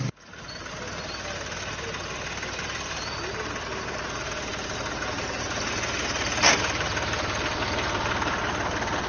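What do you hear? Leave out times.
A truck engine running steadily.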